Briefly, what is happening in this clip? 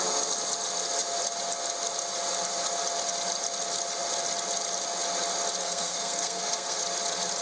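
TOS SN63B lathe turning a steel wheel hub with an insert tool: a steady cutting noise with a few steady whining tones from the running spindle and the chips coming off.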